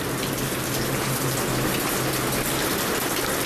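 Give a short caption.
Steady rush of floodwater and rain, with scattered light ticks.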